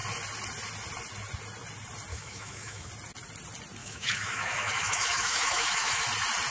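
Batter-coated boiled egg pieces deep-frying in hot oil with a steady sizzle. The sizzle grows louder about four seconds in, as another piece is lowered into the oil.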